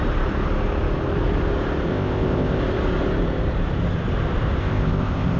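Steady rumble of motorcycle engines and surrounding congested road traffic at low speed.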